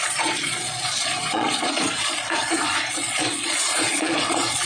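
Chopped green capsicum sizzling in hot oil in a non-stick kadai while a spatula stirs it, with a few sharp scrapes of the spatula against the pan.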